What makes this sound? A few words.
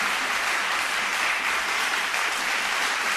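audience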